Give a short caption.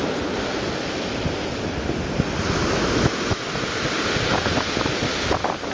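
Surf breaking and washing up a shingle beach in a steady rush that swells louder in two long surges, with wind buffeting the microphone.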